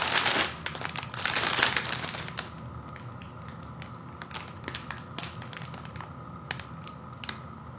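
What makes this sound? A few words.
plastic wrapper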